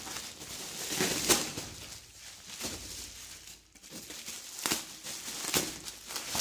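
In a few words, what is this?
plastic packaging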